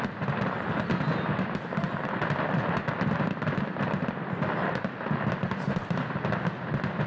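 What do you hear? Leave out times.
Aerial fireworks display.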